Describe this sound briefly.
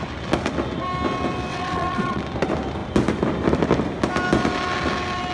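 Fireworks going off.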